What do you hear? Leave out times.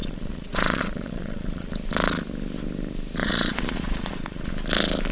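Domestic cat purring steadily.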